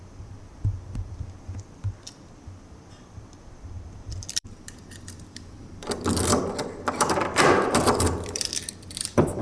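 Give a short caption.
Keys jangling and rattling against a door's metal lever handle and deadbolt as the door is unlocked.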